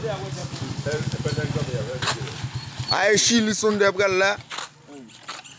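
A small engine running with a fast, even low pulse, which cuts out about four and a half seconds in; voices talk over it near the middle.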